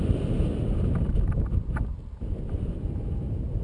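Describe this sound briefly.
Rushing airflow buffeting the microphone of a camera trailing a paraglider in flight: a steady low rumbling wind noise that swells and eases, with scattered brief clicks.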